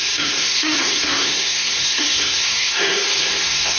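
Vegetables sizzling in a hot metal kadhai as shredded cabbage is tipped in and stirred with a metal slotted spatula, a steady frying hiss with a few light scrapes.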